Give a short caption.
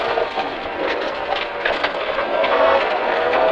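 Inside the cabin of a BMW E30 325i rally car at speed: its straight-six engine running under load over loud road noise with scattered sharp knocks from the surface.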